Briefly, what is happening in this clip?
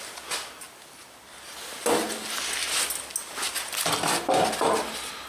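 Wooden boards being handled: a few knocks and scrapes as a freshly cut board is picked up and set against another.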